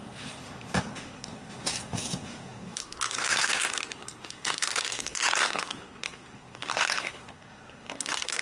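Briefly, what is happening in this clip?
Plastic packaging crinkling and rustling as packaged snacks and stock-pack pouches are handled, in a series of short bursts with pauses between.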